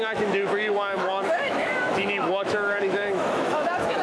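A woman's voice talking loudly and high-pitched, with some syllables drawn out.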